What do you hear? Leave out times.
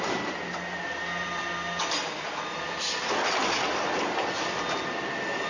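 CCC Amrep front-loader garbage truck working its hydraulic forks and arms, dumping and lowering a steel dumpster: steady hydraulic whine over the running engine, with metal clanks and squeals from the bin and arms.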